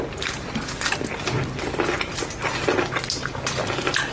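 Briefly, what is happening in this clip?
Close-up eating sounds: teeth biting kernels off boiled corn on the cob and chewing, with shrimp shells being peeled, an irregular run of crisp clicks and crunches.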